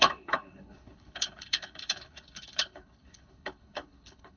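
Irregular light metal clicks and taps as bolts are fitted by hand to fasten a fan clutch to its fan blade.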